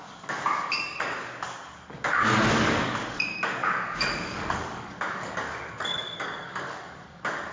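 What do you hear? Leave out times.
Table tennis rally.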